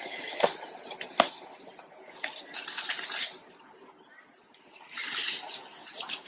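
Dry leaves and grass rustling and crackling in bursts as young long-tailed macaques wrestle and scamper over the leaf litter, with two sharp clicks about half a second in.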